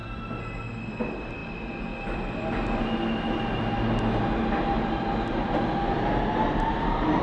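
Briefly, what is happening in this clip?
R160 subway train pulling out of an underground station: the traction motors whine, rising steadily in pitch as it accelerates, over wheel and rail rumble that grows steadily louder.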